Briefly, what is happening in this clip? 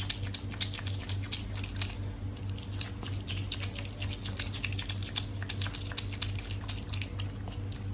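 An otter chewing food, a rapid run of small wet crunches and smacks that comes in spells with short pauses between them, over a faint steady hum.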